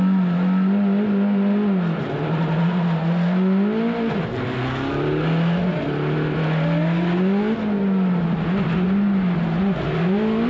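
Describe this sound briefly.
Toyota Corolla drift car's four-cylinder 2AR race engine heard from inside the cabin, its revs rising and falling over and over through a drift, with tyre noise underneath.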